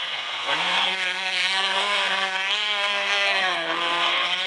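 Rally car engine revving hard as it passes: the pitch climbs about a second in, holds high with a slight waver, then drops back a little near the end.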